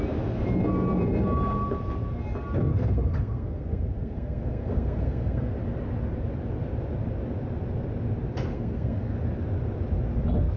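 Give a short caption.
Keio 9000 series train heard from on board.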